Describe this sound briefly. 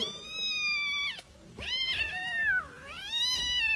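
A silver tabby cat meowing repeatedly while handled.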